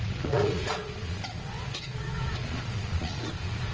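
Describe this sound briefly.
Chopped pork sizzling as it sautés in a steel wok, stirred with a metal spatula that scrapes and clicks against the pan many times throughout.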